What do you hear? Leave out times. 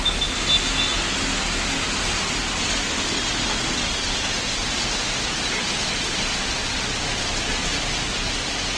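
Heavy rain falling steadily, a dense even hiss.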